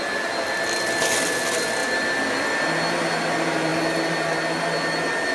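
Oreck upright vacuum cleaner running steadily over carpet, its motor giving a steady high whine.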